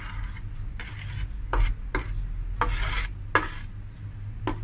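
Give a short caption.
Wheat flour being poured from a container into a glass measuring jug.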